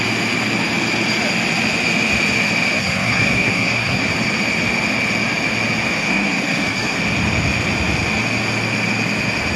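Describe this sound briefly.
Steady whirring rush with a constant high whine, from the Great Orme Tramway's haul cable running over the pulleys between the rails while the cable-hauled tram is being drawn up the track.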